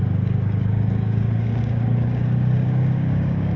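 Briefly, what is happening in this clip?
Auto rickshaw's engine running under way, heard from on board: a steady low drone that builds slightly.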